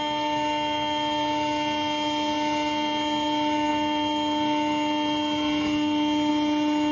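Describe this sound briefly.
CNC router spindle running at steady speed with an even whine while a 6 mm PLEXITOP router bit mills through a 6 mm polycarbonate sheet in a single roughing pass, with a hiss of cutting noise over the whine.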